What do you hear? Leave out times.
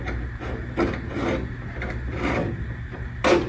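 A sharp steel scribe scratching around the edge of a hole cut in a car door's sheet-steel skin, marking its outline onto a patch of scrap sheet steel held behind it: a run of short, irregular scratches over a steady low hum.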